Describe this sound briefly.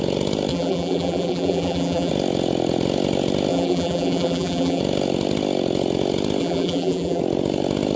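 Ported Stihl chainsaw running at high revs.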